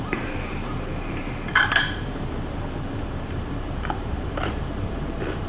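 Eating at the table: chopsticks clicking against a ceramic bowl, with a short cluster of sharp clicks about two seconds in, then a few light crunchy ticks as a strip of pickled yellow radish is bitten.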